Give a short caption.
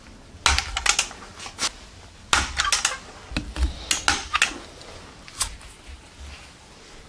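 Hand pop-rivet tool being squeezed on a rivet set through a metal hammer handle.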